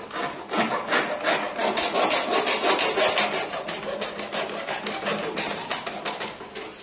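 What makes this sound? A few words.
plastic bag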